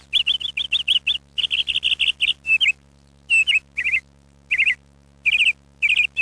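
A small bird chirping in quick runs of sharp, high notes, then in shorter separate bursts with pauses from about two and a half seconds in.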